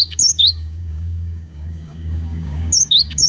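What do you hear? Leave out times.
A cinereous tit (gelatik batu) singing.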